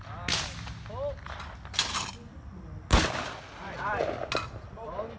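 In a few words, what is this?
shotgun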